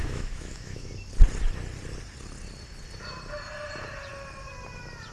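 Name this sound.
camera bump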